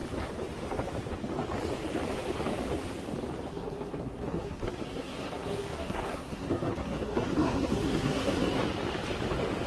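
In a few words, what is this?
waves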